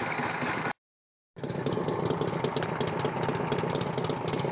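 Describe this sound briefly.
Harley-Davidson Shovelhead 45-degree V-twin idling, heard close to its exhaust as a steady beat of firing pulses.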